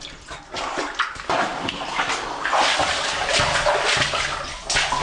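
Shallow water sloshing and splashing underfoot as someone wades through a flooded underground tunnel, in uneven surges.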